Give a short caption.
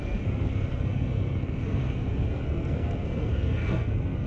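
Motorcycle engine running on the move, heard from a GoPro mounted on the bike over a steady low rumble of wind and road noise. The engine's note rises and falls a few times.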